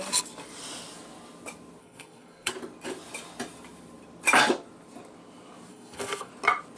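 Scattered metallic clinks and knocks as a stainless steel sink and its threaded-rod clamp are handled and shifted into place, the loudest knock about four and a half seconds in and a quick run of knocks near the end.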